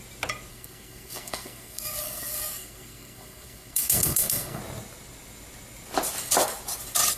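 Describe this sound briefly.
Cooking utensil sounds on a nonstick frying pan. A few light knocks come first.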